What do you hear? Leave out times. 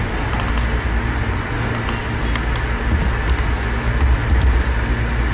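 Computer keyboard typing: scattered light key clicks, irregularly spaced, over a steady low hum.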